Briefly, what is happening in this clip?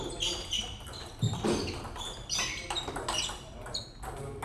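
Scattered sharp clicks of celluloid-type table tennis balls striking bats and tables, with people's voices in between.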